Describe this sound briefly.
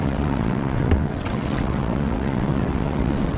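Wind buffeting the microphone over the steady lapping and splashing of water around a kayak being paddled.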